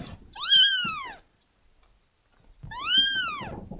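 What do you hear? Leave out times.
Newborn kittens mewing.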